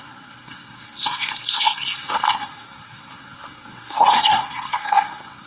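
Orange juice pouring from a plastic bottle into a glass, splashing in two short spells: one about a second in, and a louder one about four seconds in.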